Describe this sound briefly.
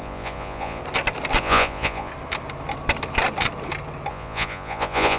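Car engine running at low speed, heard from inside the cabin, with a light regular ticking.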